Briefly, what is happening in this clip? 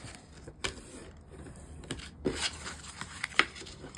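A Teflon bone folder rubbed along folds in scored cardstock to crease them, with the card rustling as it is bent: irregular scraping strokes and a few sharp taps.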